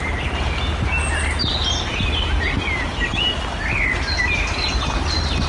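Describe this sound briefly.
Several songbirds singing and calling at once in a woodland, overlapping chirps and trills with quick runs of repeated high notes, over a faint steady low hum.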